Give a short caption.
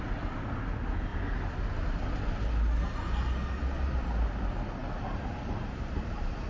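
City street traffic.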